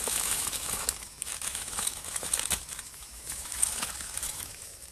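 Dry fallen leaves rustling and crackling as hands and a knife dig through the leaf litter to pull up mushrooms, with small snaps scattered through it. It is louder in the first couple of seconds, then fades.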